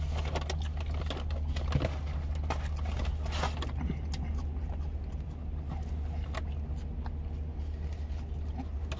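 A person chewing a mouthful of burger close to the microphone: small irregular wet clicks and smacks of the mouth, over a steady low hum.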